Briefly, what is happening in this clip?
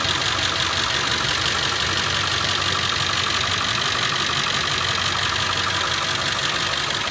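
Heavy diesel truck engine idling steadily at about 1,000 rpm.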